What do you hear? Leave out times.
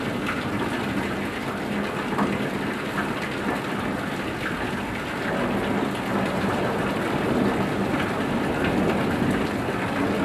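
Heavy thunderstorm rain, steady and dense, with roof runoff pouring and splashing close by at the house's drain corner.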